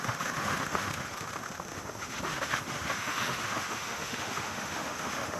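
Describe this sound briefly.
Strong wind gusting across the microphone over choppy sea with waves washing, a steady rush of noise that swells and ebbs.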